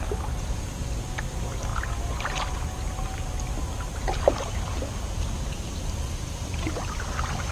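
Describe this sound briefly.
Kayak paddle strokes on calm water.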